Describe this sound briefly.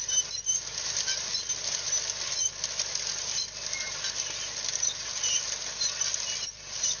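Oliver Superior grain drill clinking and rattling with many small metallic clicks as a tractor pulls it across rough ground, with the tractor's engine running steadily underneath.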